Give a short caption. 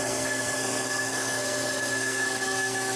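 Amada CM-100-AN CNC cut-off saw cutting square metal bar with its 14-inch carbide-tipped circular blade.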